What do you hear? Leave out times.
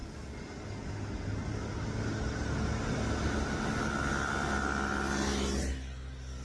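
Road traffic: several cars pass close by one after another over a steady hum of traffic, each rush of tyre and engine noise dropping away sharply as it goes past.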